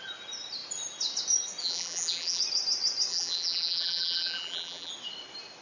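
A small songbird singing one long phrase of high, rapid notes and fast trills, lasting about five seconds.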